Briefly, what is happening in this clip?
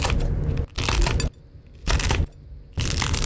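Kitchen scissors snipping through fresh green chili peppers.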